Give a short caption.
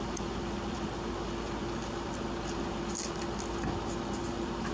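Machinery running steadily with a constant hum and a steady tone.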